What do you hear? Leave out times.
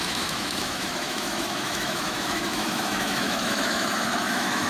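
Large-scale model trains running fast on sectional track: a steady rolling rumble of wheels on the rails mixed with motor whine.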